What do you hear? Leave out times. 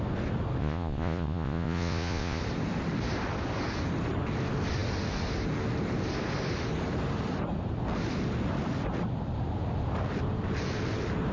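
Wind rushing over the camera microphone at riding speed, over the steady drone of a Kymco Agility 50 scooter's engine fitted with a 72cc big-bore kit that is being run in.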